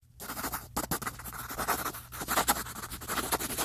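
Pencil scratching rapidly on paper, a fast run of scratchy sketching strokes over a low steady hum.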